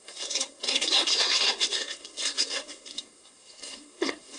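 Paper sachet of baking powder crinkling as it is torn open and shaken out over a small glass bowl: a dense rustle of about a second and a half, a few faint scratches, then a single light tap near the end.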